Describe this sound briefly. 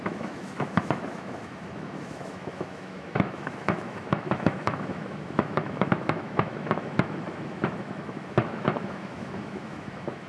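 Display fireworks shells bursting in a finale barrage.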